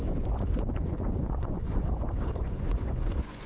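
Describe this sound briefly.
Wind buffeting the microphone as a mountain bike rides downhill, over a constant rattle and clatter of the bike and its tyres on a rough, wet trail.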